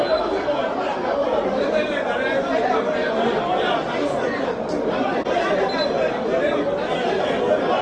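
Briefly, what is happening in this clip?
Indistinct chatter of several voices talking at once, steady throughout.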